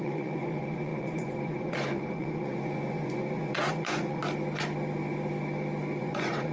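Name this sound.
knife chopping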